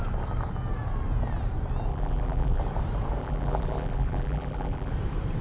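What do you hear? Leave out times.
Steady driving noise from the car carrying the camera at low speed: the engine running low and even with road noise.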